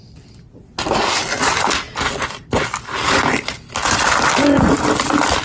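Tangled costume jewelry being pulled apart by hand: beaded necklaces and metal chains rustling and clinking together in irregular bursts, starting about a second in.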